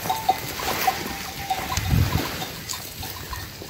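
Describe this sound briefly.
A flock of sheep grazing, with bells on the sheep clinking in short rings now and then. There are a few low thuds.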